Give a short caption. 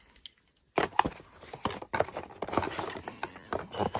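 Cardboard packaging and bagged cables being handled.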